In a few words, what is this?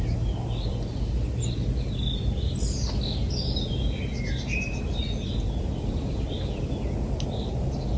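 bird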